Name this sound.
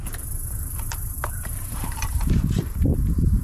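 shotgun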